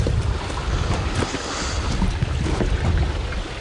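Wind buffeting the camera microphone, a loud irregular low rumble, with a few short crunches of footsteps on rocky ground.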